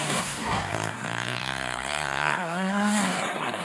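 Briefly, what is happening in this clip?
Two-stroke motocross dirt bike engines revving hard, their pitch climbing and dropping over and over as the riders accelerate, shift and back off through the track.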